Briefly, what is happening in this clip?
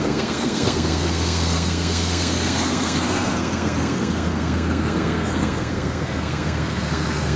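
Farm tractors' diesel engines driving past on a road.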